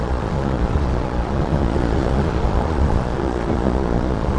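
Wind buffeting the microphone: a steady, rumbling rush of noise that flutters in level.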